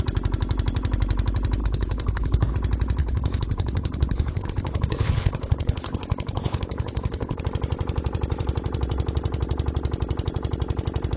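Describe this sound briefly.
A small engine running steadily, its fast, even pulsing heard throughout.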